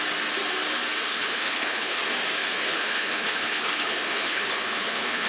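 Salon hair dryer blowing steadily close by, an even rushing whoosh with a faint motor hum under it.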